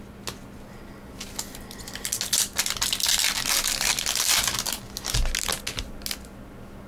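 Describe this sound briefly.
Foil trading-card pack being torn open and its wrapper crinkled.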